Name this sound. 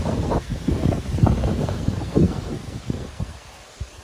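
wind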